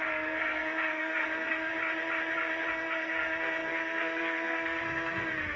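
Electric drill spinning a valve against its seat in lapping paste: a steady motor whine that speeds up at the start and winds down and stops near the end, with a rhythmic grinding about three times a second as the valve is worked back and forth.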